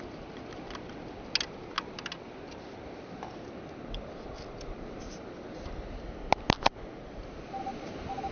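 Metal sand scoop clicking and clinking as it is handled, over a steady rushing background. Near the end a metal detector starts a broken, repeated beeping at one pitch, its signal on a new target that is big and shallow.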